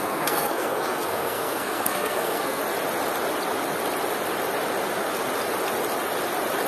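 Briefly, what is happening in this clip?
Fast-flowing river current rushing steadily over rocks.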